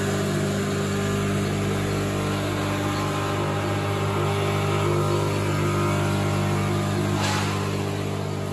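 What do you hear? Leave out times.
Automatic packing line with vibratory feeder and bucket elevator running, a steady mechanical hum.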